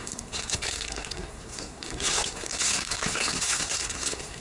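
Soft crinkling and rustling from gloved hands handling things on the workbench, a scatter of small crackles that grows busier about two seconds in.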